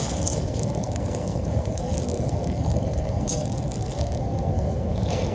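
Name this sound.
leaves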